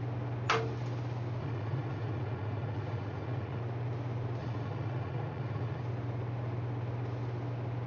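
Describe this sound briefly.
A steady low hum.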